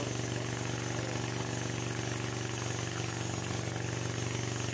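New West 707 two-stroke chainsaw idling steadily, its engine note holding even with no revving.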